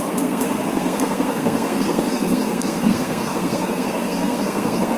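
A small bird chirping over and over in short high notes, about three or four a second, with a brief pause about a second in, over a faint steady background hiss.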